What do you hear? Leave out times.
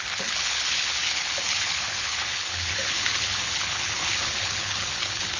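Mixed vegetables sizzling in oil in a wok while a wooden spatula stirs them. A steady frying hiss runs throughout, with occasional light taps of the spatula against the pan.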